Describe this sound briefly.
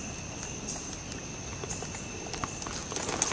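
Insects singing steadily in a high, thin drone.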